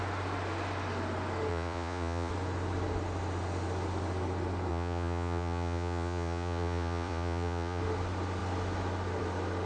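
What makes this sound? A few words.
diesel engine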